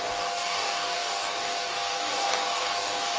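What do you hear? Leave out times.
Hot steel knife blades hissing in an oil quench.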